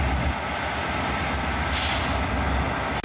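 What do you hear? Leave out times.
BNSF diesel locomotives hauling a double-stack container train, with a steady heavy engine rumble and the noise of the train on the rails as it approaches and passes.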